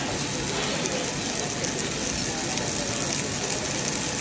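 Steady hiss of udon noodles and vegetables frying in a pan, over steady kitchen hum, with a single sharp click near the end.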